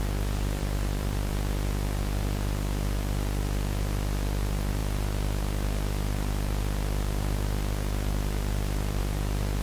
VHS VCR hum B
VHS Hum made in audacity when playing around with frequencies
vcr, vhs, 80s